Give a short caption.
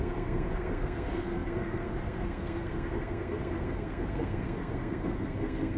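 Interior of a BREL Class 319 electric multiple unit running between stations: a steady low rumble with a steady hum running through it.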